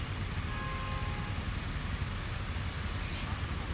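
Heavy road traffic: diesel goods trucks and a city bus running, with a steady low rumble as the bus passes close. A brief high hiss comes about three seconds in.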